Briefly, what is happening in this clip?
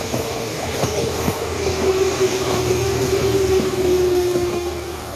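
SNCF Z2N double-deck electric multiple unit passing close by: wheels clattering over the rail joints with a steady whine that slowly falls in pitch.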